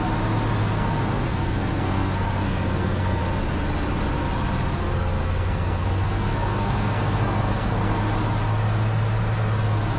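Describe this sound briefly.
Fendt 926 Vario tractor's 6.9-litre six-cylinder diesel engine running steadily, heard from inside the cab, with a constant thin whine over the low drone.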